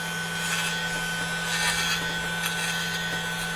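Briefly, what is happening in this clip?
Corded electric hair clippers buzzing steadily as they are run over the scalp, cutting hair down short.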